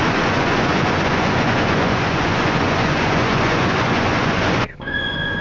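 Bessemer converter blowing, air forced through the molten iron giving a dense, steady rushing noise. About four and a half seconds in it cuts off abruptly and a steady high-pitched whine takes over.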